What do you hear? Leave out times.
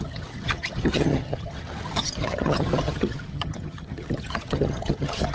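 Irregular knocks, clatter and water sounds on a kayak, over a low rumble.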